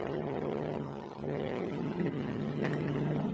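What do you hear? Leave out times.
Heavy truck's diesel engine under way, heard from inside the cab. Its pitch rises and drops a few times as the truck works through the gears.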